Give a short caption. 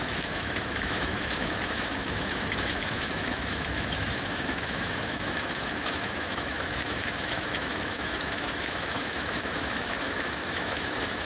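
Steady rain falling and pattering on surfaces during a thunderstorm.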